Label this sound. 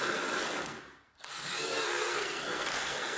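power tool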